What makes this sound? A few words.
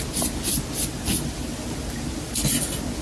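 paintbrush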